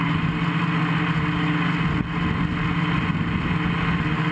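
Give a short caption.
Gaui 500X quadcopter's electric motors and propellers, heard from a camera on board: a steady, loud buzzing hum whose pitch shifts slightly as the throttle changes.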